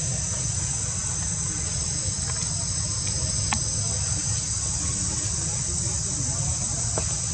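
Steady high-pitched insect chorus over a low steady rumble, with one sharp click about three and a half seconds in.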